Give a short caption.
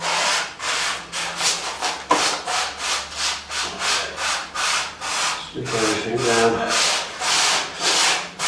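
A foam block rubbed back and forth over transfer paper on a vinyl paint mask, burnishing the mask down onto the surface.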